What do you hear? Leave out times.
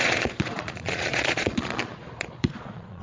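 Smoking Hot consumer fireworks cake firing shot after shot.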